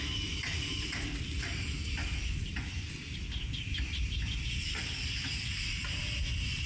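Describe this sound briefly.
Insects chirping outdoors.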